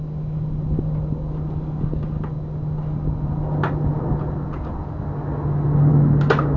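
Sharp plastic clicks and knocks as a headlamp and turn-signal assembly is handled and fitted against the truck's front-end brackets, the loudest a little before the end, over a steady low hum.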